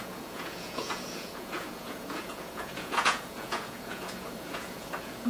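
Close-up eating sounds: chewing with lip smacks and wet mouth clicks at an irregular pace, the loudest cluster about two and a half seconds in.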